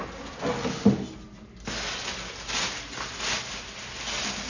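Two light knocks, then a plastic packing bag crinkling and rustling as it is handled, from about one and a half seconds in.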